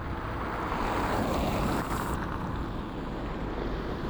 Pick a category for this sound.
Sound effects > Vehicles